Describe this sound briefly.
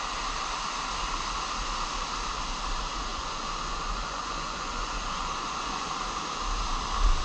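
Steady wash of surf breaking and running up a sandy beach, with wind on the microphone.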